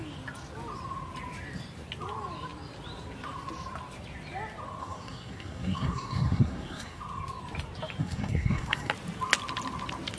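A bird calls over and over in short, evenly spaced notes, about one a second. Two low rumbles come midway, and from about eight and a half seconds in there is crackling as braided potato snacks go into hot frying oil.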